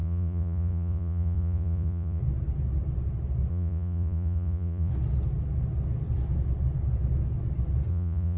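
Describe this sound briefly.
Steady low background hum of room tone.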